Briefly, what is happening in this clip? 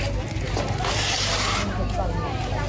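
Background chatter of several voices over a steady low hum.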